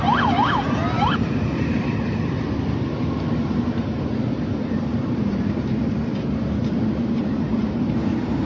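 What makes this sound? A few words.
siren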